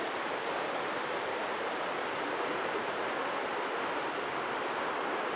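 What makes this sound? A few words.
hiss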